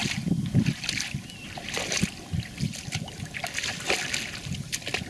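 Legs wading through shallow floodwater, a splash and slosh with each stride, louder in the first second. Wind buffets the microphone underneath.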